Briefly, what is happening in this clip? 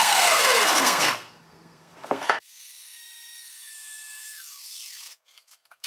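Circular saw cutting through marine plywood, running steadily under load.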